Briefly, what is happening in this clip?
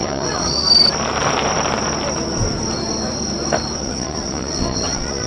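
Insects chirping.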